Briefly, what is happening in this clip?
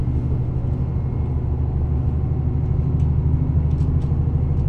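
Interior sound of a JR Hokkaido KiHa 54 diesel railcar: its diesel engine runs with a steady low drone and rumble, and a couple of faint clicks are heard.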